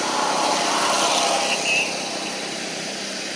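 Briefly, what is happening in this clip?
Outdoor ambience with passing motor traffic.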